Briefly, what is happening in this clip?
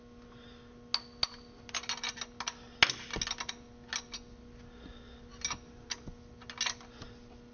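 Metal hand tools clicking and clinking against the engine's valve train as the rocker adjusters and jam nuts are worked, in scattered sharp ticks.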